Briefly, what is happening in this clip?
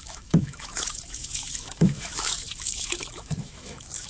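A wooden paddle stroking a small outrigger boat along at an even pace.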